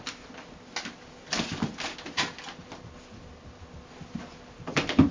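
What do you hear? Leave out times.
Two small dogs, one a dachshund puppy, play-fighting with barks and yips.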